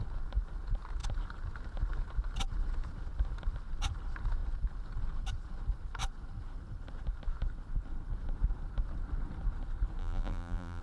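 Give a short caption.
Mountain bike ridden fast over a forest dirt trail: a steady rumble of wind and trail vibration on the microphone.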